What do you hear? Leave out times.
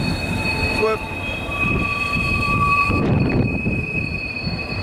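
Intermodal freight train's cars rolling past with a continuous low rumble and several steady, high-pitched wheel squeals that fade in and out as the cars go by.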